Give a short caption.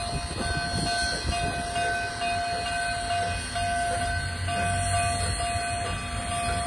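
Cumbres & Toltec No. 489, a narrow-gauge steam locomotive, rolling slowly past with an uneven low rumble of exhaust and running gear and a steady high-pitched squealing ring held for long stretches.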